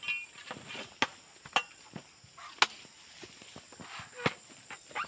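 A handful of sharp, irregular knocks or snaps about a second apart, over a steady high-pitched buzz of insects.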